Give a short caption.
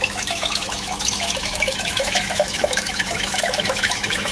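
Water gushing steadily from a canister filter's PVC return pipe and splashing onto the aquarium's surface: the filter is primed and flowing well again after cleaning.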